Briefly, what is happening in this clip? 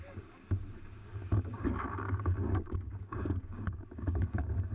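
Rough sea water sloshing and splashing around a sea kayak, with a heavy, pulsing low rumble as waves and wind buffet the camera housing.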